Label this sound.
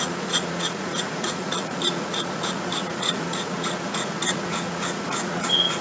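paintbrush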